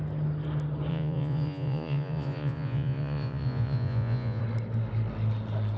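Piston engines of propeller-driven warbird fighters droning loudly as they fly past, the engine note dropping slightly in pitch as they go by.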